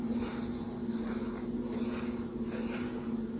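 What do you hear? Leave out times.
Kimchi seasoning paste of red chili flakes being stirred and scraped in a stainless steel bowl, a continuous run of quick rubbing, scraping strokes over a steady low hum.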